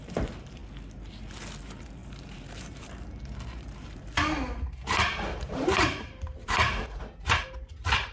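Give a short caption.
Chef's knife cutting leek and carrots on a wooden cutting board.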